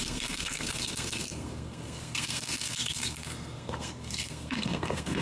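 Dried red chili peppers rattling and rustling as they are shaken out of a clear jar and drop onto a cutting board. They come in three bouts of light dry crackling.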